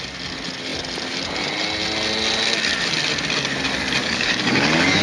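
Two-stroke engine of a Gilera Typhoon 50 scooter, built up as a snow vehicle, running as it rides over snow. It grows steadily louder as it approaches, its pitch rising and falling with the throttle and wavering up and down near the end.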